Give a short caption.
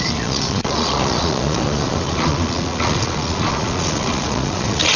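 Outdoor riverside ambience: a steady rushing background with faint small-bird chirps and a thin high whistle.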